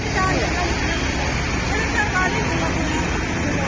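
Muddy floodwater rushing across a street in a steady wash of noise, with vehicles driving through it and faint voices of onlookers.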